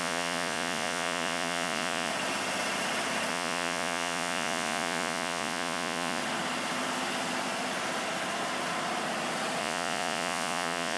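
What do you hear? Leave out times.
The 650-plus horsepower Cummins diesel engine of a Toro Progrind 5000 tub grinder running steadily.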